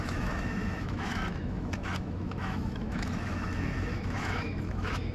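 Teraoka meal-ticket vending machine taking a cash payment: its note and coin mechanisms make a series of short mechanical clicks and rattles over a steady low hum.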